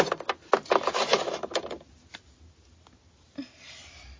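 Small plastic toy figures and a plastic dollhouse being handled: a quick run of light taps, clicks and scrapes over the first two seconds, then only faint rubbing.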